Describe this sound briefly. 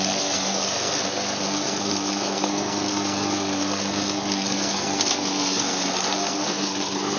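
Walk-behind rotary lawn mower's small gasoline engine running steadily while cutting grass.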